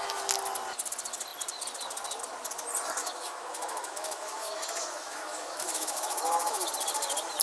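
Insects chirping in a fast, steady pulsing of high chirps, with a brief loud hiss near the end.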